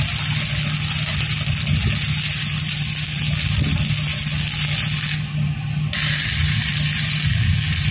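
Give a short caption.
Stick welding on a steel anchor chain link.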